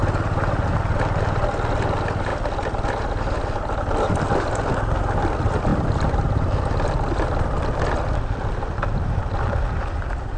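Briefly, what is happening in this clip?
Motorcycle engine running steadily while the bike is ridden, a constant low hum with road noise over it.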